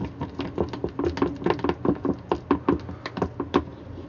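A small stirrer tapping and scraping against a warming cup as a melting mixture is stirred: faint, quick, irregular light clicks, several a second.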